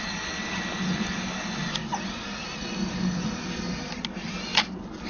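Small electric motors of a remote-control amphibious toy tank whirring steadily as it moves through the water, with a few sharp clicks about two and four and a half seconds in.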